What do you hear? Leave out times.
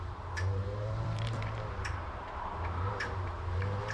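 Scattered light plastic clicks and ticks from a syringe and a bottle of salmon oil being handled as the oil is drawn up into the syringe, over a steady low hum.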